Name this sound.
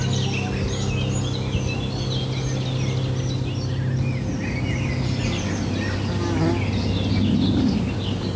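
birds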